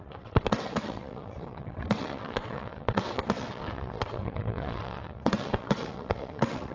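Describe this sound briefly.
Fireworks display: aerial shells launching and bursting in rapid succession, a continuous barrage of sharp bangs over dense crackling.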